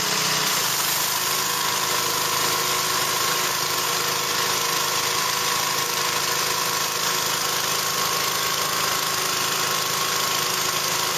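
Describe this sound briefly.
Pressure washer running steadily, a continuous mechanical drone with the hiss of its spray.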